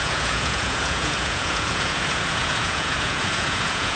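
A 00 gauge model goods train's wagons rolling along the track, giving a steady, even rushing rumble of small wheels on rail.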